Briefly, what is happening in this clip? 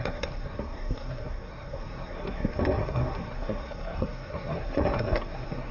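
Muffled rushing and gurgling of water heard through an underwater camera housing.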